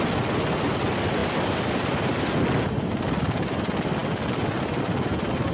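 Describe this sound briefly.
Helicopter cabin noise.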